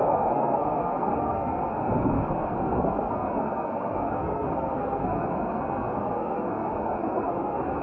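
Steady wind rush on the microphone of a moving bicycle, mixed with the rolling noise of its tyres on a paved cycle path, with slight bumps about two and three seconds in.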